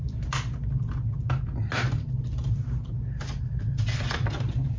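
Plastic Blu-ray case being handled and opened by hand: a few sharp clicks, the loudest about two seconds in, then a rustle near the end.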